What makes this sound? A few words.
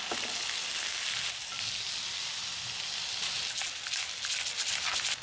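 frying food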